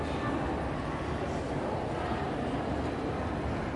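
Steady low rumble of a moving escalator and the busy hall around it, heard while riding down, with faint voices in the background.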